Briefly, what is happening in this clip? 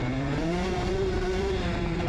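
KTM 150SX two-stroke single-cylinder motocross engine under hard riding: its pitch climbs with each burst of throttle and drops off on the chop, again and again, with spells of held revs. Wind rushes over the microphone throughout.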